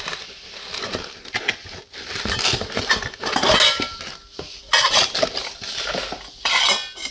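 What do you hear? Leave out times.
Stainless steel hand juicer parts clinking and knocking together as they are handled, the reamer set on the perforated strainer bowl, with irregular clatter and handling noise.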